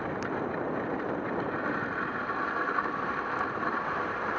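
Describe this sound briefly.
Riding noise picked up by a bicycle-mounted camera on wet city streets: a steady rush of tyre and road hiss, wind on the microphone and passing car traffic, with scattered small clicks and knocks.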